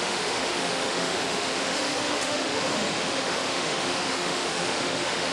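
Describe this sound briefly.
International Baler TR12-T100 two-ram hydraulic baler running while baling old corrugated cardboard: a loud, steady machine rush with a faint low hum underneath and no distinct impacts.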